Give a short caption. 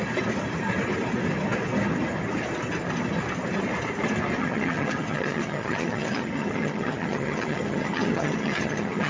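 Narrow-gauge train running along the track: the small diesel locomotive's engine running steadily, with the wheels clicking over the rail joints now and then.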